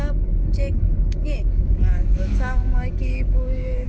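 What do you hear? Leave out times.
Low, steady rumble of a moving road vehicle heard from inside the cabin, with people's voices talking over it.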